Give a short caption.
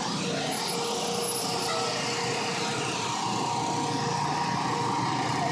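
Fire truck engine running steadily, a constant drone with a steady whine over it.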